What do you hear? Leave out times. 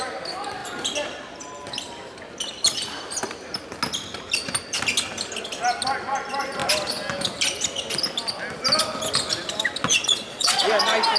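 A basketball bouncing repeatedly on a hardwood gym floor during live play, mixed with indistinct voices and shouts in the gym.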